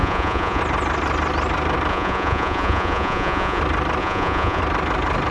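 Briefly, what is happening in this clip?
Small electric motor of a toy vehicle whining steadily.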